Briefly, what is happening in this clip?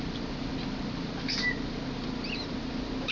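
Heavy rain hissing steadily on an outdoor aviary, with short high chirps and whistles from African grey parrots, several in turn, some falling in pitch.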